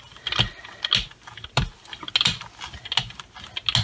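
Hand brayer rolled back and forth under firm pressure over paper on a gel press printing plate, giving a string of sharp clicks roughly every half second.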